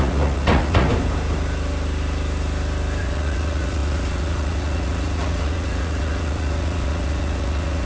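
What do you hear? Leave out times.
Steel window frame clattering and knocking against the cut edges of an opening in a corrugated steel container wall as it is offered up for fit, in a few short bursts, over the steady hum of a running generator.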